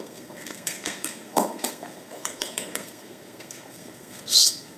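Puppies' claws clicking and tapping on a tiled patio as they scamper about, a quick run of clicks in the first three seconds, then one short high-pitched squeak near the end.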